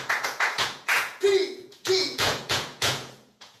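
Flamenco dancer's shoes striking the floor in a bulerías step: a quick run of lighter taps, then three heavy stamps (golpes) about a second apart between two and three seconds in.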